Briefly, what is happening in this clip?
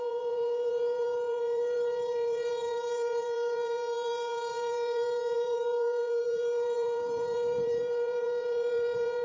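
ASC T-128 outdoor warning siren sounding a steady single-pitch tone, the Full Alert signal.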